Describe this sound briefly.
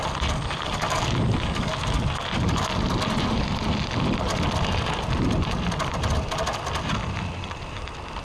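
Riding noise from a bicycle: wind rumbling on the microphone.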